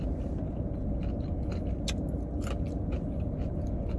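Close-up chewing of crunchy fried chicken, with a few sharp crunches, over the steady low hum of a parked car left running with the air conditioning on.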